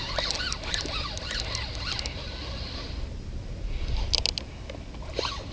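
Daiwa Revros 3000H spinning reel at work as a hooked fish is played, over a low rumble. A short run of high clicks comes about three and a half seconds in.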